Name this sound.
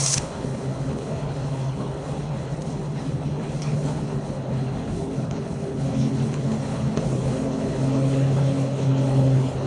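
lawnmower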